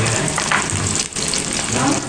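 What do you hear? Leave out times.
Diced tempeh sizzling as it fries in hot oil in an aluminium wok, freshly tipped in from a bowl.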